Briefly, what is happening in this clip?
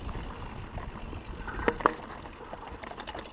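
Mountain bike riding downhill on a rocky dirt singletrack: a steady rough rumble of tyres on dirt, with frequent sharp knocks and rattles as the wheels hit stones.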